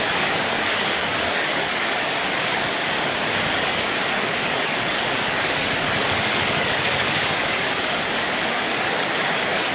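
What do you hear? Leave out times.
Heavy cyclone rain pouring down in a dense, steady hiss onto a wet road and trees.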